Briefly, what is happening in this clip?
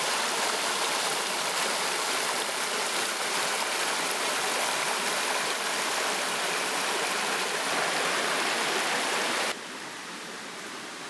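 Shallow Big Sur River rushing and splashing over rocks, a steady continuous flow.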